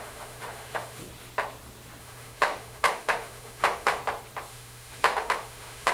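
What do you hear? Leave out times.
Chalk writing on a blackboard: a string of short, irregular taps and scratches, a few clustered closely together, over a steady low room hum.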